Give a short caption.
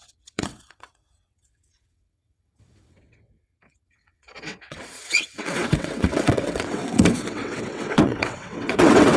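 A rubber balloon being handled.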